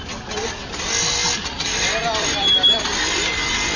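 Street noise: several people talking at once while a motorcycle engine runs past.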